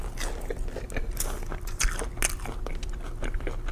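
Close-up crunching and chewing of a piece of crispy fried spring roll, a quick irregular run of crackles.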